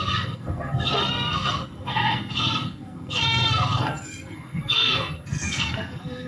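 Ten-day-old puppies whimpering: a run of short, high, wavering cries, about one a second.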